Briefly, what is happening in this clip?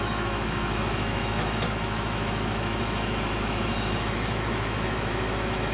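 Diesel farm tractor engine running steadily under load while pulling a rear blade to cut a ditch.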